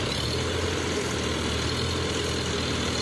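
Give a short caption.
Heavy diesel engine of construction machinery idling steadily.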